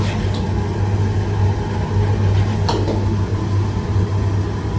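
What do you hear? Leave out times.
Chinese ladle scraping and clanking against a wok as chilli-coated vegetables stir-fry with a sizzle, a few sharp clanks standing out, over a steady low hum.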